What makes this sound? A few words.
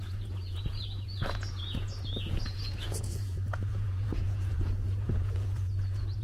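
songbird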